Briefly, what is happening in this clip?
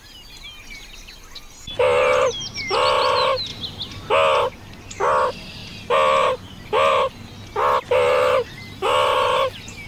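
Animal calls from three recordings in turn. First comes a fast, unbroken run of shrill repeated calls.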